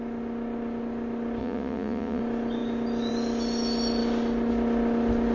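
Two unmounted stepper motors, driven by a Centroid Acorn CNC controller running a test program, running at a constant step rate: a steady whine that grows slowly louder and stops abruptly just before the end.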